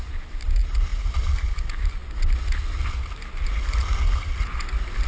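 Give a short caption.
Skis sliding and scraping over packed snow at speed.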